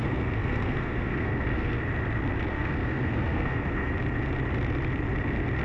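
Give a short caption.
A vehicle engine running steadily, with a thin steady whine above it.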